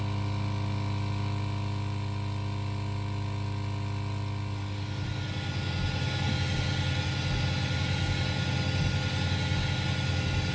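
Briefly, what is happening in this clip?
Air assist pump of an xTool M1 laser running with a steady hum.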